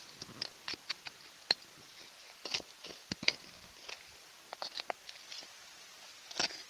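Irregular crunching scrapes and clicks of a hand trowel digging into stony soil.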